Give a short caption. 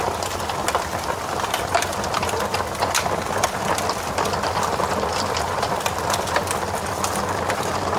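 Fire crackling: a steady hiss with frequent small crackles and pops, and a few louder pops scattered through.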